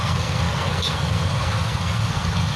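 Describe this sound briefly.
Steady low motor rumble, like an engine or blower running, with a fainter hiss from a hot cast copper bar quenching in a tray of water.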